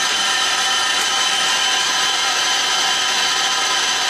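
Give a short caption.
Citizen L20VII CNC Swiss-type lathe running a program dry, with no coolant: a steady, many-toned whine from its spindle and drives.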